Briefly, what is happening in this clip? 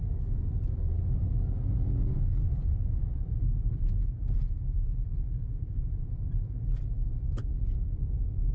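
Steady low rumble of a car driving slowly, heard from inside the cabin: engine and road noise.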